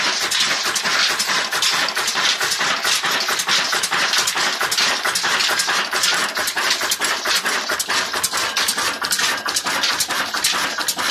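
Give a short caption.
Old Ruston Hornsby diesel engine running steadily while it drives a flour mill (atta chakki) through belts: a fast, even mechanical clatter with no let-up.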